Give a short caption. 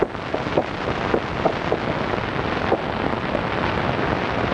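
Horse galloping: a dense, rapid clatter of hoofbeats over a heavy, rumbling hiss.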